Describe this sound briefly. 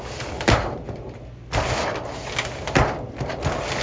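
A travel-trailer shower's retractable roll-up plastic door being worked by hand: a steady rubbing rush as it runs in its track, with several sharp knocks as it springs open. The door will not stay closed and pops open at a touch.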